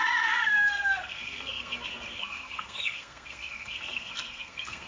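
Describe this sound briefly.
A flock of young broiler chicks peeping continuously, many rapid high peeps overlapping.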